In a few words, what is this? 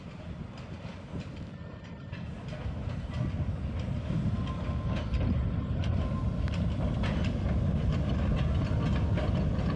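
steam train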